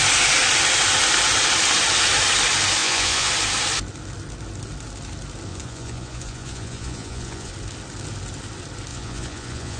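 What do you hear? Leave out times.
Tomato pieces frying in hot oil in a steel pan.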